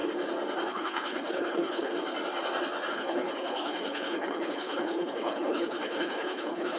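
Steady running noise of a steam-hauled passenger train at speed, heard from an open carriage window, with no clear exhaust beat or single knocks. The sound is thin and band-limited: an old video tape's soundtrack re-recorded from playback.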